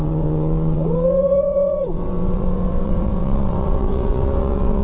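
Honda CR-V 2.0-litre four-cylinder under full-throttle acceleration, heard from inside the cabin with a short ram intake fitted. The engine note and induction noise climb slowly and steadily in pitch. A short held high note, separate from the engine, sounds between about one and two seconds in.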